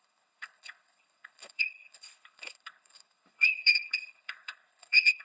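Chalk writing on a blackboard: light taps and scratches of the chalk stick, with several short, high-pitched squeaks from about one and a half seconds in.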